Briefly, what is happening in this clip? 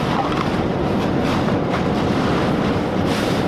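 Garbage truck's diesel engine idling steadily, with the rustle and thuds of black plastic trash bags and plastic cans being handled and thrown into its hopper.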